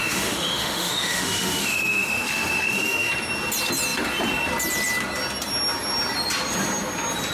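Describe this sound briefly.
Hot-forging machinery for steel rail clips running: a steady low machine hum under repeated metal clanks and knocks, with short high metallic squeals.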